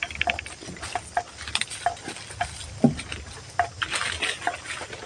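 Footsteps through dry leaf litter and brush: irregular rustling and crackling as people walk through undergrowth.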